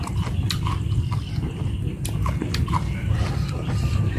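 Close chewing of a crunchy raw vegetable, with scattered crisp crunches over a low steady rumble.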